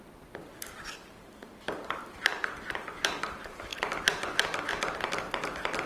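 Wire whisk beating thick gram-flour batter in a glass bowl: the wires tick and clink rapidly against the bowl. A few scattered clicks at first, then fast and steady whisking from about two seconds in.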